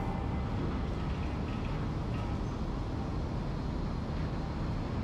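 Steady, loud rumble of a fishing trawler's engine and deck machinery, heavy in the low end and even throughout.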